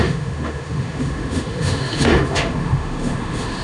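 Two knife chops on a cutting board, sharp knocks about two seconds apart.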